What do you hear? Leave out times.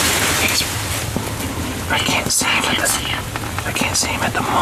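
Hushed whispering between people.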